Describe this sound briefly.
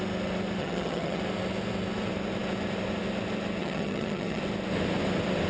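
Kawasaki engine and pusher propeller of an ultralight trike running steadily in flight, with wind rushing over the airframe; the engine note steps slightly up and down a few times.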